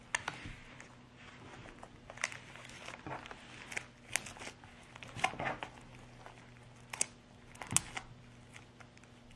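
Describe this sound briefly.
Hands squeezing pink slime and stuffing it into a latex balloon: irregular sticky clicks and crackles from the slime, with a faint steady hum underneath.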